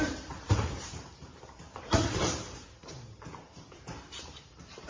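Boxing gloves striking pads and a partner's guard during sparring: quick sharp smacks in irregular clusters, the loudest about two seconds in and near the end.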